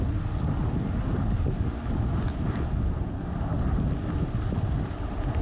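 Wind buffeting the microphone of a handlebar-mounted camera on a moving mountain bike, a heavy, uneven rumble. It is mixed with the hiss of tyres rolling on wet asphalt.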